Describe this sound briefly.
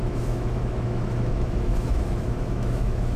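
Light truck driving: steady engine and road noise, the engine note shifting to a new pitch several times, with scattered light clicks.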